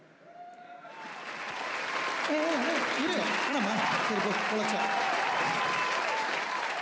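Audience clapping and cheering, with shouted voices mixed in. It swells up about a second in and dies away near the end.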